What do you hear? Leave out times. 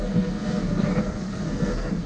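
Dog sled running over packed snow behind its team: a steady rumbling scrape from the runners, with wind on the microphone.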